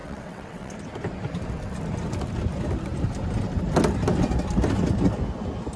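Golf cart rolling along a paved cart path: a low rumble from the cart that grows louder over the first few seconds, with small rattles and a sharp knock about four seconds in.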